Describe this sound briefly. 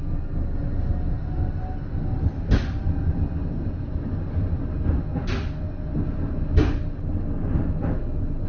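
Blackpool tram running along the seafront track, heard from inside the car.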